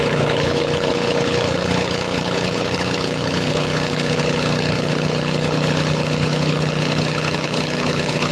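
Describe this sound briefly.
Massey Ferguson garden tractor engine running steadily under load as it pulls a weight-transfer sled in a garden tractor pull.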